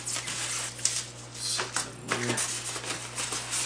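Clear plastic bags holding drone propeller blades crinkling and rustling as they are handled and pulled from the packaging, with a few light ticks.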